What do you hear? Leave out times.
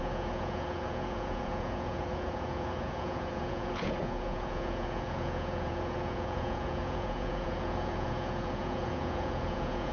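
Train engines and equipment giving a steady, many-toned hum over a low rumble.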